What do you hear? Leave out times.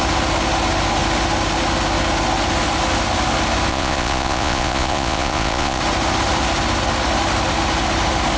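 Fiat 640's four-cylinder diesel engine running steadily under load, driving a wheat thresher through its PTO shaft, with the thresher running alongside. The sound holds a constant level throughout.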